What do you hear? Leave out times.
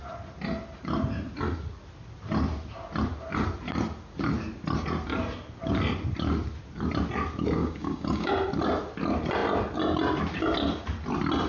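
Several young pigs grunting in a pen, short grunts coming thick and fast and overlapping.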